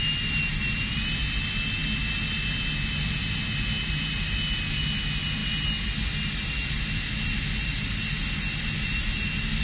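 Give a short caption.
High-speed dental handpiece whining steadily with water spray as its bur cuts the mesial proximal box of a plastic typodont maxillary first molar.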